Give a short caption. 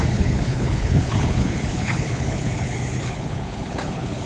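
Steady road traffic noise with a low engine hum, and a few faint clicks scattered through it.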